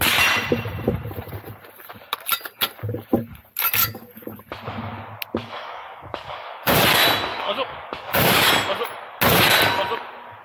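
Four loud gunshots in the second half, about a second and a half apart, each trailing off with a ringing tail. Lighter clicks and knocks, and one softer sharp bang, come before them.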